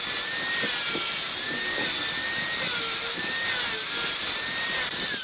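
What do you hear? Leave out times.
Power-driven sanding drum pressed against a wooden vase spinning on a lathe: a steady high hiss with a thin motor whine and a few sharp ticks.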